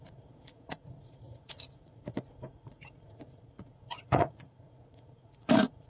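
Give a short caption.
Scattered sharp clicks and knocks of kitchen handling: fish pieces, a spoon and spice containers against a plastic strainer bowl. About a dozen irregular knocks over a faint steady hum.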